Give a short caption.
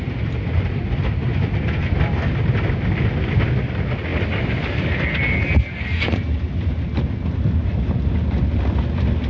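Automatic car wash heard from inside the car: brushes and water spray rumbling and swishing steadily over the body and glass.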